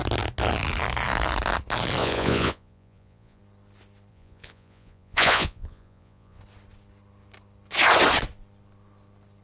Tearing Corduroy Shirt
My favourite purple cord shirt wore out so I wanted to give it a proper send off! Long and short rips, various sounds until it became unrecognisable
short, clothes, ripping, cloth, fabric